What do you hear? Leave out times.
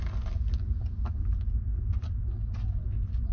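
Newborn puppies nursing at their mother, with many short suckling clicks and a few faint squeaks, over a steady low rumble that is the loudest sound throughout.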